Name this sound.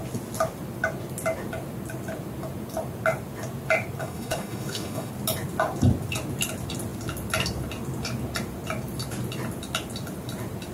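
oil drips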